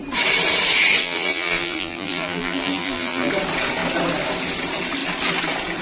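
Boiled milk poured into an empty steel vessel: a sudden gush about half a second in as the stream hits the bottom, loudest at first, then a steadier splashing as the vessel fills.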